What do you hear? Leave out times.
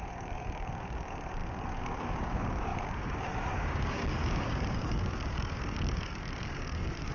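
Wind buffeting a bike-mounted action camera's microphone, mixed with bicycle tyre and drivetrain noise while riding on a paved street: a loud, uneven rumble.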